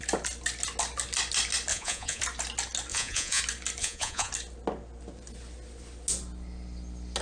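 A fork beating eggs and milk in a ceramic bowl, rapid clinks of metal on the bowl about five or six a second for some four seconds. A single sharp clack follows near the end.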